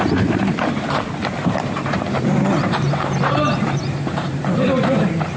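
Footsteps of a group of men running in file over packed dirt, a quick irregular patter of shoe strikes, with faint voices calling in the background.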